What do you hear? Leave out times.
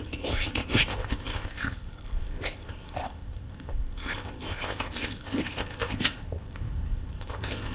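Close-miked eating sounds: chewing mouthfuls of spicy stir-fried instant noodles.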